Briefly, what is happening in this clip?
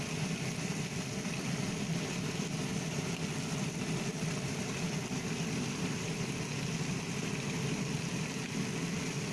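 Whole ka-bāng croakers pan-frying in oil in a nonstick pan: a steady sizzling hiss.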